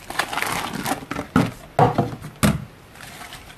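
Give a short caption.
Old slime being stretched, squished and folded together by hand, giving irregular sticky crackles and pops.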